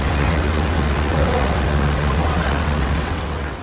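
Steady low rumble of motor traffic, fading out near the end.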